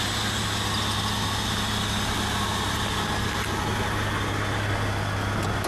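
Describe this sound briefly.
Toyota Hiace van's 1RZ-E 2.0-litre four-cylinder petrol engine idling steadily.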